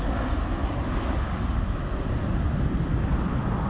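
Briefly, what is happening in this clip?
An Airbus A330-300's twin Pratt & Whitney turbofan engines at takeoff thrust, swelling from a distant rumble to a loud, steady deep rumble as the jet rolls, lifts off and climbs out.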